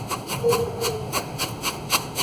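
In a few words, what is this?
chopstick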